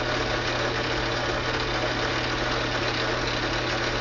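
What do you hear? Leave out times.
Small metal lathe running under power, its chuck spinning a brass workpiece while a 17/64 in twist drill in the tailstock bores the tap-drill hole for a 5/16 fine thread: a steady motor hum with cutting noise.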